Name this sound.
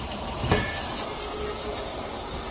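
water tap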